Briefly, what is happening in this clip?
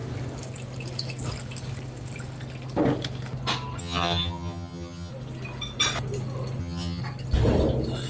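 Kitchen prep sounds: a water tap running steadily.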